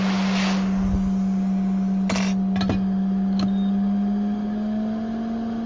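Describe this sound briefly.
Hot air rework station blowing on a logic board chip to desolder it: a steady hum under a rushing air hiss.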